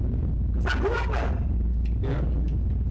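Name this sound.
woman's voice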